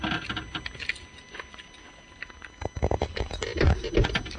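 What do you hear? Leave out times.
Camera handling noise: scattered rustles and clicks.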